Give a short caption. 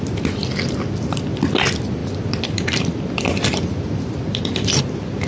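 Clear jelly slime squeezed and squished by hand: irregular sticky clicks and wet crackles, in short clusters.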